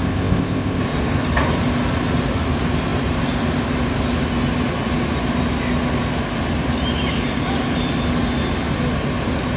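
Cruise ship Star Legend's engines and propellers running as it manoeuvres alongside the quay: a steady low rumble with a constant drone.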